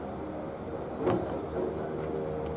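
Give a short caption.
A handbag's contents being rummaged through.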